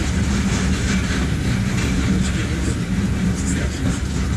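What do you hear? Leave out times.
A 2M62 diesel locomotive's two-stroke V12 diesel engine running steadily, a low, even rumble muffled by window glass.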